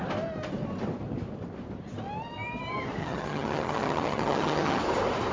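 Mine-train roller coaster cars rattling and clattering along the track, the noise building and holding from about halfway. A few clicks come early, and a short rising squeal sounds about halfway through.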